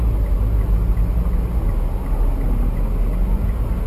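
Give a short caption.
Steady low rumble of a car idling while stopped in traffic, heard from inside the cabin through a dashcam's microphone.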